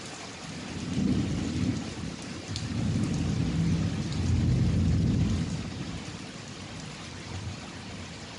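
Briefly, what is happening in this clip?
Steady rain with thunder.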